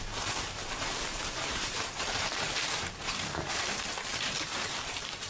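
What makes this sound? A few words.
wrapping paper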